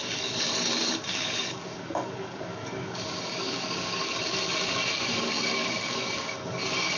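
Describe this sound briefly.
Wood being abraded by sanding or rasping.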